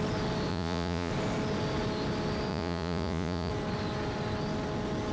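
HammerHead FPV flying wing in cruise, heard from its onboard camera: the electric motor and propeller droning at a steady pitch under heavy wind rush on the microphone.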